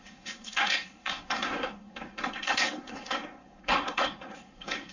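Irregular light clicks and rattles of metal bike parts being handled and adjusted at a BMX's handlebars.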